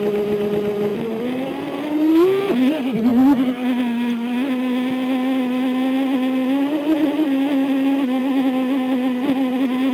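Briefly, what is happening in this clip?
Brushless motor of a HobbyKing Small Bolt twin-hull RC boat whining at a steady pitch, heard close-up from a camera strapped to the boat.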